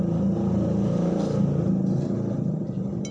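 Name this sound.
vehicle engine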